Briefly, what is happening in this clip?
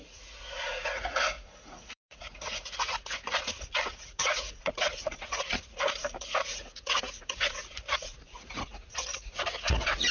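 Wooden spatula scraping and clacking against a nonstick pan as sauce-coated rice cakes are stirred, in irregular quick strokes. The pan is not yet heated, so there is no sizzle.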